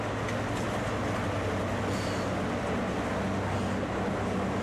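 The twin Napier Deltic two-stroke diesel engines of a Class 55 Deltic locomotive running loudly with a steady note as the locomotive comes slowly up alongside.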